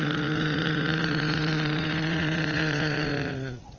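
Battery-powered toy excavator's small electric motor and gearbox whirring at a steady pitch as it drives on its tracks, starting abruptly and winding down near the end.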